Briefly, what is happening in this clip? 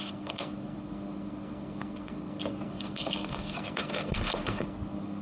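A Ragdoll kitten's paws scrabbling and skittering on a wooden floor and rug as it chases a small fluffy ball: scattered light taps and scrapes.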